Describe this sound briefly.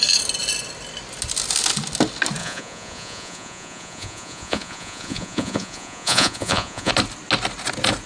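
Hands working dry moss and substrate inside a clear plastic enclosure: crackling rustles and scrapes in clusters.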